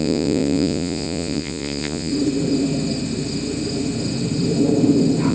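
Crickets chirping steadily over a low, steady rumble that swells slightly now and then.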